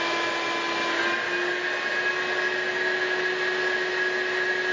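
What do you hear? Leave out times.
Shop vacuum running as the suction source of a vacuum-forming table, a loud steady whine.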